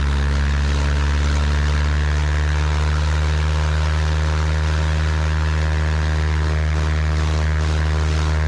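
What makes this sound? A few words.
airplane engine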